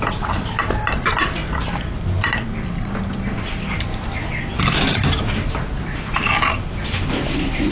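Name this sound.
dishes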